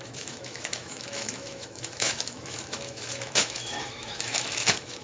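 Plastic courier packet crinkling and crackling as it is handled and pulled open, with a few louder sharp snaps.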